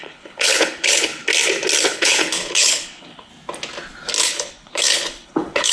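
Socket ratchet clicking in short bursts of a few strokes at a time, running down the intake plenum bolts.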